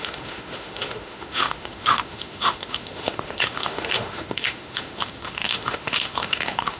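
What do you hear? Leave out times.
Close-miked mouth sounds of a person biting and chewing a crispy fried chicken snack.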